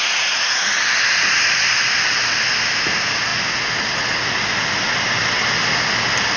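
Instant Pot Pro electric pressure cooker venting steam in a quick pressure release after a high-pressure cook: a loud, steady hiss from the release valve that eases off slightly as the pressure drops.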